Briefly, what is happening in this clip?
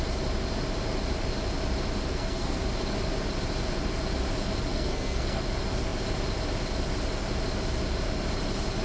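Caterpillar C13 ACERT diesel engine of a NABI 416.15 transit bus, heard from inside at the rear over the engine, running steadily.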